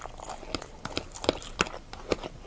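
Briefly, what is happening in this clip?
Chewing mouthfuls of Cobb salad, with scattered sharp clicks of a fork against the clear plastic salad container.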